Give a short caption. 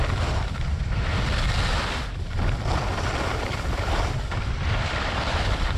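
Strong wind buffeting on the microphone while riding down a groomed slope.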